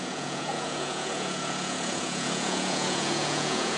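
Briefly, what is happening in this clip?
Quad bike's small engine approaching and passing close by. It grows louder.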